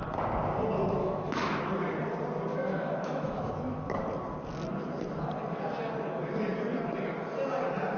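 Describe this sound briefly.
Cricket practice nets: a few sharp cracks and thuds of a hard cricket ball off bats, pads and netting.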